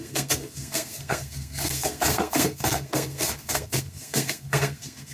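A deck of reading cards being shuffled and handled by hand: a quick, irregular run of soft card flicks and slaps, over a faint steady low hum.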